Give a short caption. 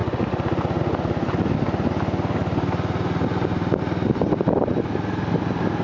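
Motorcycle engine running steadily under way, heard from the pillion seat.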